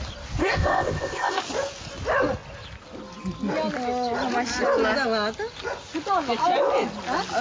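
Women's voices calling and talking over one another, with a dog barking and whining among them.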